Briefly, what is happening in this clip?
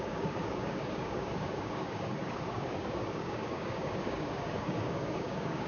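River rapids.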